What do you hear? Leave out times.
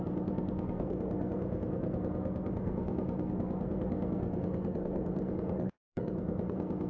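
Fishing boat's engine running steadily under way, a rapid, even chugging beat.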